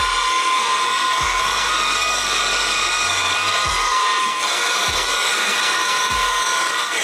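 Electric heat gun running steadily, a blowing hiss with a high whine, shrinking heat-shrink tubing over soldered wire splices. Its whine changes pitch near the end.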